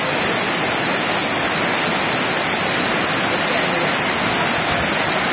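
Water spilling in sheets off an overflowing aqueduct trough, together with heavy rain: a steady, unbroken rush of falling water.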